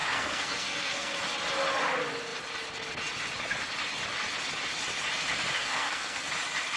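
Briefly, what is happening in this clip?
Durango & Silverton narrow-gauge steam locomotive No. 481, a K-36 2-8-2, running at speed, heard from inside a moving car pacing it: a steady hiss and rumble mixed with road and wind noise.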